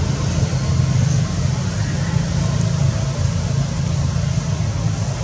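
Steady low rumble of a running engine, even in level throughout.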